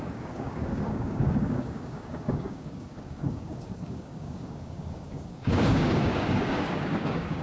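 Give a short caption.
Thunderstorm.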